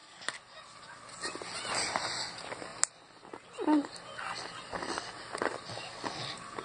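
Handling noise from a phone held close to the microphone: rubbing and small knocks of fingers and fabric. About four seconds in there is a short voice sound that falls in pitch.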